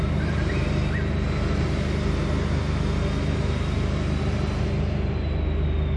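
A steady, unchanging low mechanical hum under a constant hiss, with a faint high tone that slowly falls in pitch near the end.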